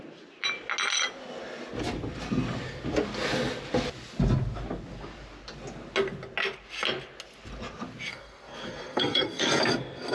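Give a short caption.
Hand wrenches and metal parts clinking, knocking and scraping on a Case 1070 tractor's power shift transmission as bolts and pieces are worked loose. The clinks come at irregular moments.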